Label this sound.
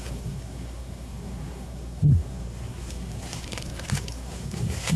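plastic wrap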